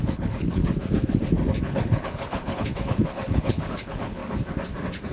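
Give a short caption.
South African Railways Class GMAM Garratt articulated steam locomotive working hard, its exhaust beating in a fast, steady rhythm.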